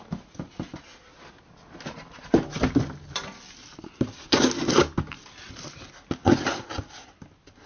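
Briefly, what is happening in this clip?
A cardboard shipping box being handled and torn open, with scattered knocks and tearing.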